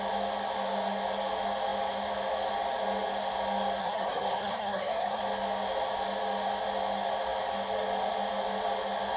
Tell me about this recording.
Inside a huge steel pipe, running on the canal, Ratibor strasse, Berlin, June 15th 2007. First recording of an hidden source of found sounds serie.